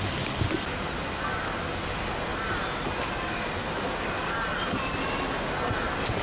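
Cicadas buzzing: a steady, high-pitched drone that starts about half a second in and holds without a break.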